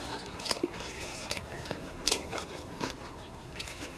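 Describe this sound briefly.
Close-up eating sounds: quail meat and barley rice being chewed and bitten, with many irregular short wet clicks from mouths and fingers.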